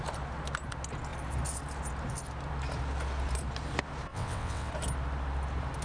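Loose coins jingling and clinking as a hand rummages through a car's centre-console coin tray for quarters, with many quick clinks over a steady low hum inside the car.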